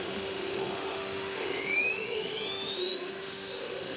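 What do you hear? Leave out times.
Steady machine hum from the CNC router.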